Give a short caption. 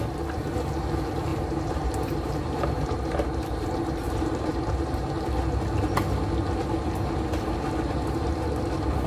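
A pot of kare-kare stew simmering on an induction cooktop: a steady low hum, with a few soft taps as eggplant slices are laid into the pot.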